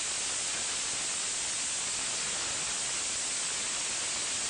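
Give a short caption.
Steady, loud rush of airflow on the microphone of a wing-mounted camera in flight. It is an even hiss, strongest in the high register, and no engine tone or other distinct sound stands out above it.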